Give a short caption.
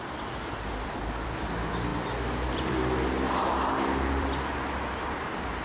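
Urban street traffic: a car drives past close by.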